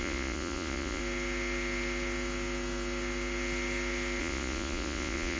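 Steady electrical mains hum and buzz, a fixed stack of tones that does not change.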